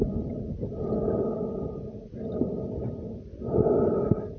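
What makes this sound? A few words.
underwater noise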